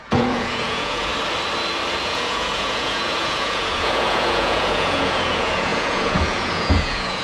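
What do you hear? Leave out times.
A few knocks of a board being handled.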